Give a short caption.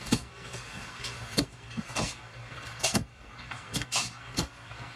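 Kitchen knife chopping a burdock root into short lengths on a cutting board.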